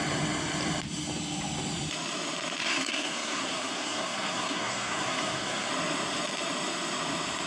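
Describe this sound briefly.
Yeswelder 200P TIG welding arc running on 1/8-inch mild steel at about 80 amps: a steady hiss.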